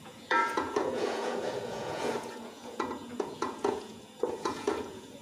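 Wooden spoon stirring and scraping an onion-and-spice masala as it fries in oil in an aluminium pot, over a steady sizzle. The spoon knocks against the pot several times, the loudest about half a second in.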